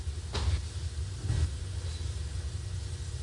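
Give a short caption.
Steady low rumble of courtroom background noise picked up by the microphones.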